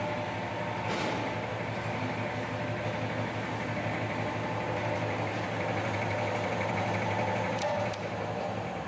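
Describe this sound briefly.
SAFO DZJB 250 long-belt sander running, its motor and sanding belt giving a steady hum and whir.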